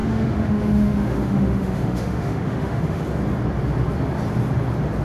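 MTR M-Train running on the rails, heard inside the carriage: a steady rumble with a faint motor whine whose pitch steps down as the train brakes into a station.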